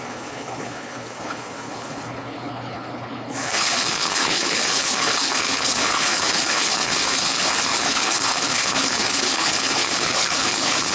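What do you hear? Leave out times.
Wire-feed welder arc crackling steadily as beads are laid on the rusted steel of an old muffler.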